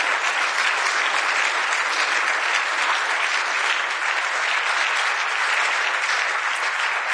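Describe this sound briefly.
Sustained applause from a large seated audience of many people clapping, dense and steady throughout.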